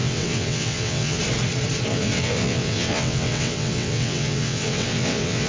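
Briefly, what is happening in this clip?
Food sizzling and crackling in a frying pan on a gas burner, steady, over a low hum.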